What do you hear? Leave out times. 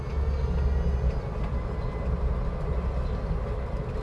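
Vehicle rumbling deep and steady.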